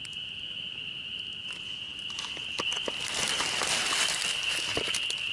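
Rustling, clicking and crunching from about two seconds in, as the hand-held camera is picked up and turned and feet move in dry leaf litter. Under it runs a steady high-pitched animal chorus.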